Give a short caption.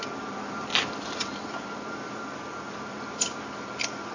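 Clamps being fitted and adjusted on a glued-up wooden table base: a handful of sharp, scattered clicks and light taps, unevenly spaced, over near silence.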